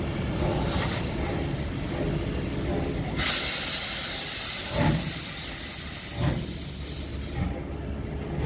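Steam locomotive B 1429 pulling away. A sudden loud hiss of steam starts about three seconds in and slowly fades, with slow exhaust chuffs under it, then hisses up again near the end. The hiss is steam blowing from the open cylinder drain cocks as the engine starts off.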